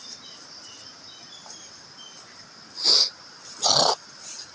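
Two short, loud animal calls less than a second apart, a little past halfway, over a steady high insect buzz.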